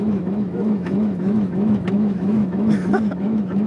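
A small hatchback driving along, heard from inside the cabin: a steady drone of engine and road noise under a hum that wavers evenly about four times a second. There are a few short knocks about one, two and three seconds in.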